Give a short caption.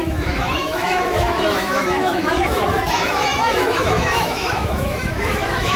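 A crowd of children talking and calling out over one another, many voices overlapping without a break.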